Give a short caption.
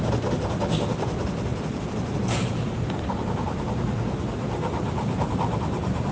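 Coloured pencil shading on sketchbook paper: faint, steady scratching of small repeated strokes.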